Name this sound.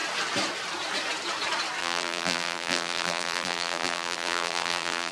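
outdoor ambience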